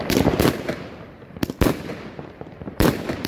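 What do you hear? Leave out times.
Pinto 'Sydney' compound firework battery (25–30 mm calibre shots) firing.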